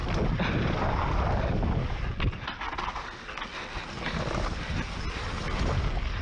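Mountain bike riding down a dirt trail: wind buffeting the bike-mounted camera's microphone over the rumble of tyres on packed dirt, with a couple of sharp knocks from the bike over bumps about two and a half seconds in.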